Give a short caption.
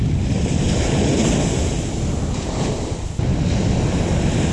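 Wind buffeting the microphone over the wash of small waves breaking on a sandy beach.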